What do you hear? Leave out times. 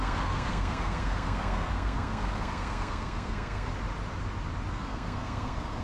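City street traffic on wet pavement.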